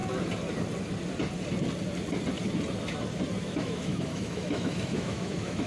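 Pune–Gorakhpur Express coaches rolling into the station over a steady rumble, their wheels clacking at uneven intervals over rail joints.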